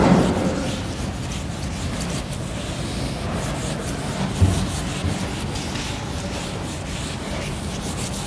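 Chalkboard eraser being rubbed back and forth across a chalkboard, wiping off chalk: a continuous scrubbing with a louder stroke just under half a second in and a light knock around four and a half seconds in.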